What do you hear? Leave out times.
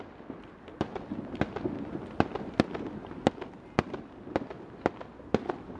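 Aerial fireworks shells bursting in rapid succession.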